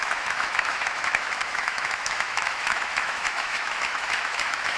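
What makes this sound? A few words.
applause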